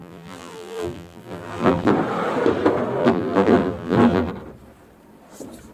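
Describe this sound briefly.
Tie-down strap buckles released with a couple of sharp clicks.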